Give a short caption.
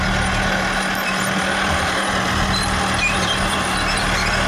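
Tractor engine running steadily under load while pulling a mounted six-row maize planter.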